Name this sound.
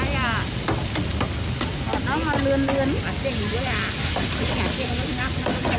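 stir-frying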